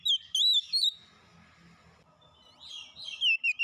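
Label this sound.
magpie-robin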